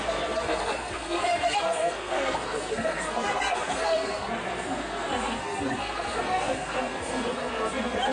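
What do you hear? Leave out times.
Many people talking at once: overlapping chatter filling a busy bar room, with no single voice standing out.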